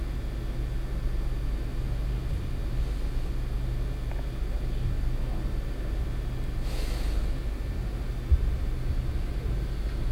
luxembourg, abbey neumünster, empty theatre
Inside a small theatre before the performance. The sound of the electric light dimmer and some conversation of the technician.
international city scapes - topographic field recordings and social ambiences
16 November 2011, 16:07